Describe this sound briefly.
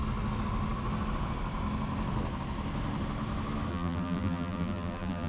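Vespa scooter engine running steadily under a dense, continuous low rumble.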